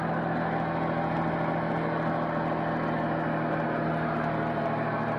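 Scania 113 truck's 11-litre straight-six diesel engine running steadily while driving, heard from inside the cab.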